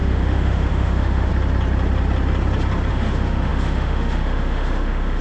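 Diesel engine of a 2003 Kenworth T800 dump truck idling steadily, with footsteps crunching on gravel.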